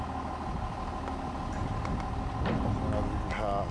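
A vehicle engine runs steadily at idle under a constant high-pitched hum, the machinery working the grain hopper trailer's side discharge into a truck.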